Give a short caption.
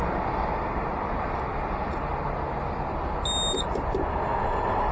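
Road traffic passing through an intersection: cars driving by.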